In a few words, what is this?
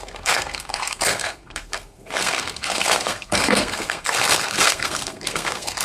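plastic bag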